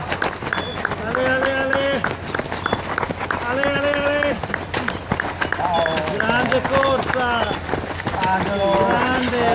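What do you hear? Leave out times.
Spectators shouting encouragement to passing runners.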